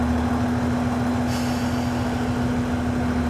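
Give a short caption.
Trains idling at a station: a steady engine hum with one steady tone.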